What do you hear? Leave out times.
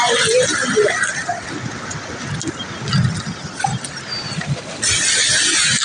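Floodwater rushing loudly and steadily through the broken culvert pipes of a washed-out bridge.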